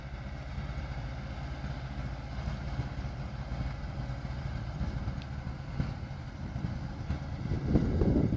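Tractor engine and trailed Standen potato harvester running steadily while lifting potatoes, a steady low mechanical rumble. It grows louder and rougher about seven and a half seconds in.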